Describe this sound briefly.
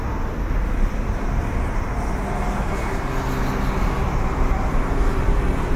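Road traffic on a wide city road: a steady rumble of cars and buses passing.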